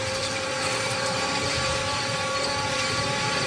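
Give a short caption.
Steady, even drone with a few faint held tones and no sudden sounds.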